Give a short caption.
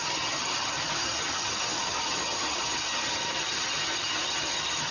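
Band sawmill blade cutting lengthwise through a coconut-palm log, a steady saw noise.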